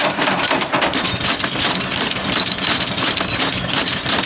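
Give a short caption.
Metal-stamping presses clattering with rapid, uneven metal knocks as they form metal bulb-holder caps.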